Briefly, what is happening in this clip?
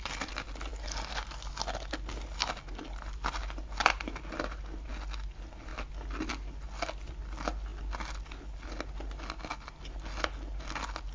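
Close-miked biting and chewing of dry clay with cream: dense, irregular crunching and crackling all the way through.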